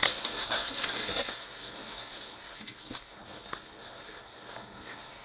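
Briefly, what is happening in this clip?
Handling noise of a fishing rod and reel.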